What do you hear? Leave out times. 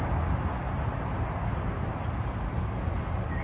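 Evening insects giving a steady, high-pitched drone.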